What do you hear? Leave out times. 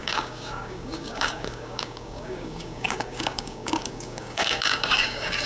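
Hands handling and tapping a red plastic cup close to the microphone: scattered light clicks and taps.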